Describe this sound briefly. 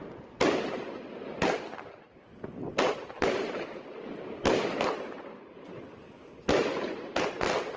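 Evolution Fairytail 6 firework cake firing.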